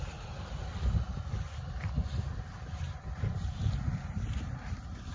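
Wind buffeting the microphone in irregular low gusts over the steady running of a large Fendt tractor working a field with a seeding implement.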